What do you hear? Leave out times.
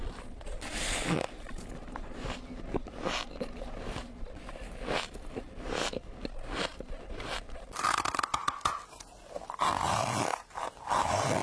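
Close-up crunching and squeaking of soft, coloured freezer-frost ice being bitten and chewed, with many quick crunches in a row.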